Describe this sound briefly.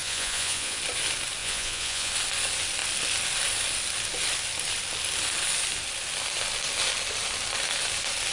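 Fried rice with potatoes and green bell pepper sizzling in an oiled wok as a wooden spatula stirs and turns it: a steady high hiss with faint ticks of the spatula in the pan.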